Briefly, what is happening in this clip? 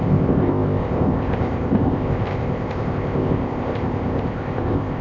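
Interior running sound of an ET127 series (ex-JR E127) electric multiple unit with a Toyo GTO-VVVF traction inverter, travelling at a steady speed. Wheels rumble on the rails, with a few faint steady tones over the din.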